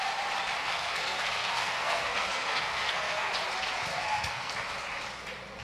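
Congregation applauding steadily, dying away over the last second or so.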